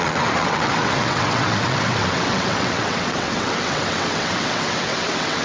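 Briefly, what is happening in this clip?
A vehicle's engine running with a steady rushing road or wind noise.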